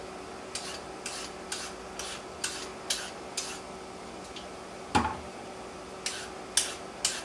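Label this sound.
vegetable peeler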